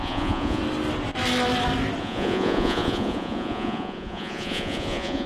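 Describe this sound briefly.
Historic racing cars running on the circuit, engines revving hard with the pitch climbing and dropping through gear changes.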